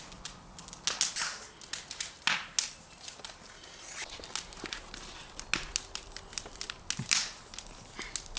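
Irregular scrapes, rustles and clicks of a knife and steel wire being worked on a whole raw lamb carcass on a wooden board.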